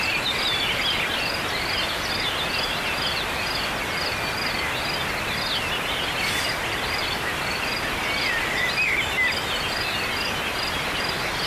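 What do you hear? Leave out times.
Mountain ambience: small birds chirping and warbling on and off over a steady hiss, with a fast, evenly repeated high chirp throughout.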